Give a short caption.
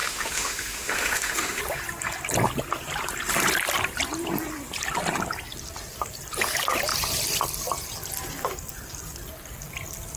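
Water sloshing, trickling and splashing in irregular bursts as a person wades waist-deep and works in the river, with a few sharp clicks and small knocks among the splashes.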